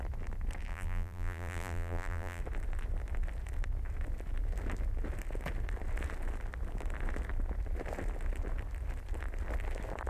La Riche, France - The Loire river
A strange recording made into the Loire river. A contact microphone is buried into the river sand. It's the astonishing sound of small animals digging into the ground.